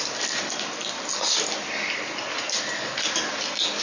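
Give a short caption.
Fingers working puffed rice into curry on a metal plate: a steady run of wet crackles and clicks.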